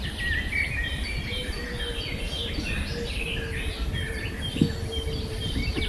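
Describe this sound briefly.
A chorus of many birds chirping and calling over one another, with a high, steady insect buzz above them.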